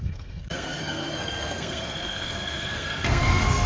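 An electric machine's motor running, a steady hiss with a whine. It starts abruptly about half a second in, then about three seconds in gets louder and the whine drops to a lower pitch.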